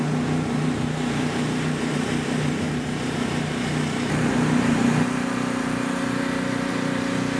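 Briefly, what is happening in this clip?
A small engine running steadily.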